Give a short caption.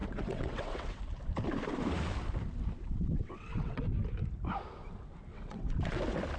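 Water splashing beside a kayak as a hooked kawakawa is fought near the surface, with wind rushing on the microphone.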